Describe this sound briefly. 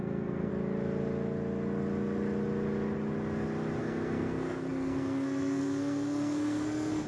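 Ford Mustang GT's Coyote 5.0 V8, with long-tube headers, an X+H crossover pipe and no mufflers or resonators, pulling through the gears. The engine note climbs in long rises, broken by a few gear changes, giving a loud, deep exhaust with a rising wail.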